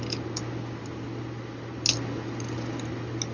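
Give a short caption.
A folding paper hand fan with bamboo ribs being flicked open, shut and swung, its ribs clicking and rattling against each other in short clusters.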